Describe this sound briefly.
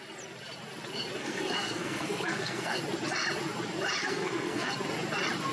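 Macaque monkeys calling and screaming, with a baby monkey's high cries among them, over a steady low rumble. The sound cuts off abruptly and restarts several times.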